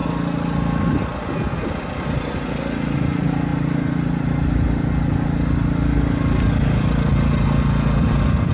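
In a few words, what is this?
engine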